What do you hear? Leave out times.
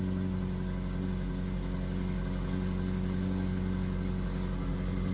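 McLaren Senna's twin-turbo V8 cold starting.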